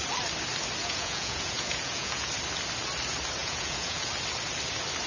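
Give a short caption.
Heavy rain falling steadily onto a flooded paved path and the surrounding leaves, an even, unbroken hiss.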